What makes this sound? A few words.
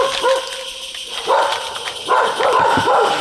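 animal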